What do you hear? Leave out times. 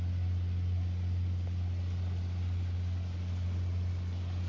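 A steady low engine drone at one unchanging pitch, with a faint wash of small waves on the shore behind it.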